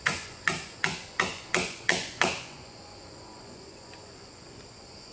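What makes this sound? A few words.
hammer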